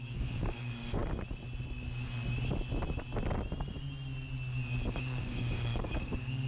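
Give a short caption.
Quadcopter's electric motors and propellers humming steadily with a high motor whine, heard from the onboard camera.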